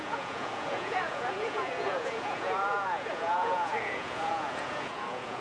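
Indistinct talking from several people, too unclear for words, over a steady rushing noise.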